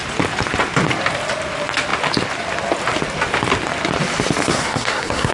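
Rain falling steadily, with many individual drops striking at irregular intervals.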